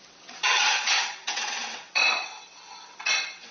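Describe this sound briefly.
Small plastic packet of shredded cheese crinkling in a series of loud rustles as it is opened and shaken out over a skillet.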